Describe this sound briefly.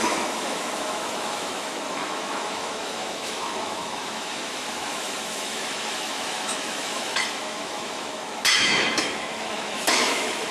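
Hammer striking the steel parts of a train bogie's air brake gear: a few sharp metallic blows.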